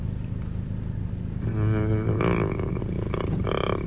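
A low, steady rumble runs throughout. About two seconds in, a man's voice starts murmuring or humming softly.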